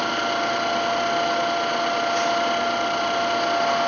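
1977 Ikeda RM-1375 radial arm drill running with its spindle at 250 RPM, driven by its 7.5 hp main motor: a steady whine with a fainter, higher overtone over a running hum.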